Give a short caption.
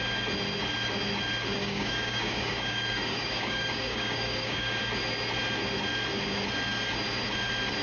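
Creality Ender-3 3D printer printing on its older V1.1.3 mainboard: the stepper motors whine in thin high tones that break off and resume with each move, over the steady noise of the cooling fans.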